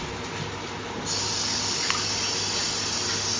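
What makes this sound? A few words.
water tap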